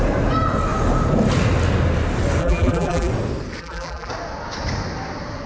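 Ice hockey play: knocks and thuds of sticks, puck and players against the ice and boards over a low rumble. The rumble drops off about three and a half seconds in.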